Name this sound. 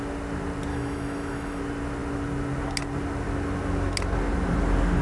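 mouse click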